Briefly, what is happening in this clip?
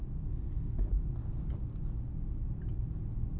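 Steady low machinery rumble.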